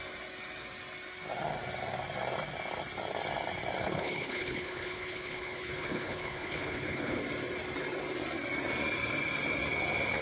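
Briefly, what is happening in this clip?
Hamilton Beach electric hand mixer running steadily with a high whine, its beaters whipping heavy cream in a stainless steel bowl until it holds peaks.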